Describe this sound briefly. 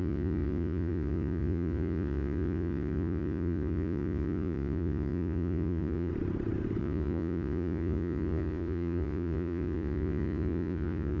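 Honda Shadow 750 ACE's V-twin engine running steadily at a cruise, with a low, even exhaust note.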